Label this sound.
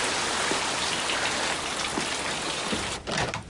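door knock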